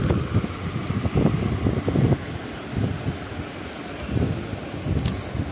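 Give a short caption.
Steady rumbling background noise with irregular low thuds throughout, like wind or handling noise on a microphone.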